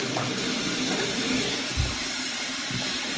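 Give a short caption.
Bathroom sink tap running steadily, the water splashing over hands being washed in the basin.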